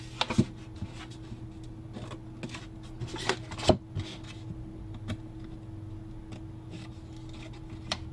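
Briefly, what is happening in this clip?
Scissors snipping card and the card being rustled and handled on a cutting mat: scattered sharp clicks and rustles.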